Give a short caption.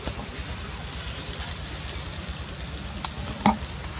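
Pork ribs sizzling on a wire grill over wood embers, a steady hiss with scattered crackles and pops and occasional short bird chirps.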